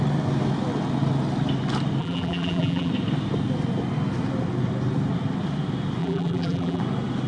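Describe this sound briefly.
Steady outdoor background of distant road traffic with a faint murmur of voices, and a few faint brief clicks.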